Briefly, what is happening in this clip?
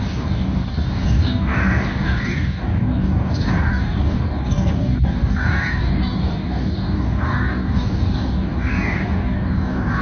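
Birds calling.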